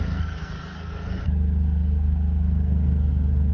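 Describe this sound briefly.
Hangcha CPYD18 forklift's spark-ignition engine idling steadily; a couple of times later on the engine speed rises briefly as the hydraulic levers are worked.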